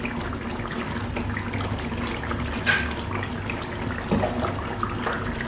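Thick mutton curry simmering in a pan: soft, steady bubbling with small pops, and one louder pop about two and a half seconds in.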